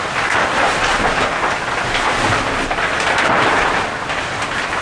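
Shower curtain and liner fabric rustling as they are handled and hung. A few short rustles come early, and a louder, longer one comes about three and a half seconds in.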